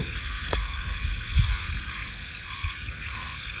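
Steady chorus of frogs calling, with a single faint click about a second in.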